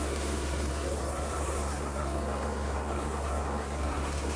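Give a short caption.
Tractor-driven peanut thresher running steadily while peanut plants are fed into it: a constant low engine drone with a few steady tones and a wide mechanical noise on top.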